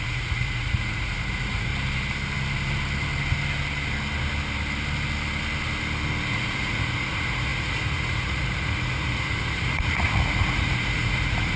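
Light aircraft's engine and airflow droning steadily inside the cockpit. A single sharp click about nine and a half seconds in.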